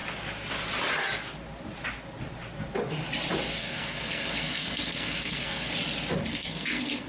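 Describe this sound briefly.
Kitchen tap running as a bunch of cilantro is rinsed under it.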